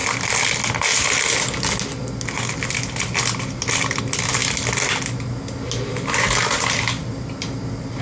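Clear plastic wrapper crinkling as it is pulled open by hand to unwrap a small heart-shaped cake. It comes in several rustling bursts, the loudest a little after half a second in.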